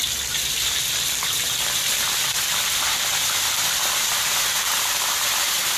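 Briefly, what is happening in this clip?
Flour-coated mud crabs deep-frying in hot oil in a steel wok.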